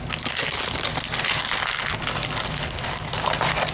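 Plastic and paper packaging of a diamond painting kit crinkling as it is handled and unwrapped by hand: a dense burst of crinkling in the first two seconds, then lighter scattered crinkles.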